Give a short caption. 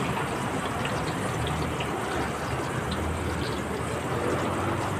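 Street traffic: a steady wash of passing cars and scooters.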